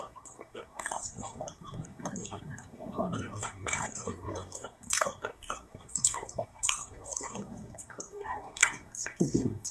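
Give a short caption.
Close-miked wet, sticky squelching of fingers mixing rice with paneer masala gravy on a paper plate, mixed with wet chewing, in a run of small irregular clicks.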